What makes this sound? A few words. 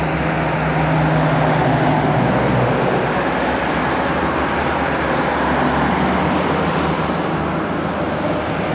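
siren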